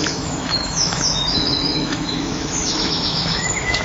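Birds singing and calling in short, high-pitched phrases and trills, over steady low background noise.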